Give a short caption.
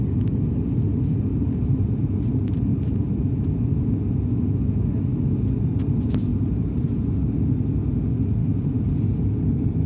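Steady low rumble of a moving vehicle, heard from inside its cabin.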